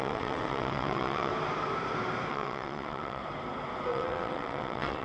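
Steady mechanical rumble with a dense hiss, from a large passenger ferry's engines and machinery at the quay, with brief faint tones coming and going and a sharp click near the end.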